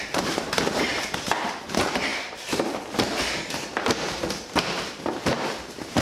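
Fists and a knee striking a red vinyl standing punching bag: a fast, irregular run of sharp smacks, several a second.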